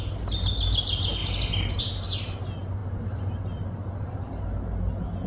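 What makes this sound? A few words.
bird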